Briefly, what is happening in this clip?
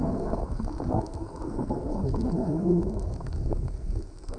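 Muffled underwater rumble and sloshing from a submerged camera moving through the water.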